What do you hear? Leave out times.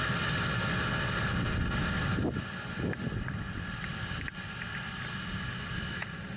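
John Deere 7230R tractor's six-cylinder diesel engine running steadily under load while pulling a seed drill.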